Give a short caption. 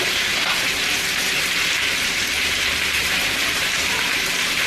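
Chicken thighs sizzling on an electric tabletop grill: a steady frying hiss, with a few sharp pops.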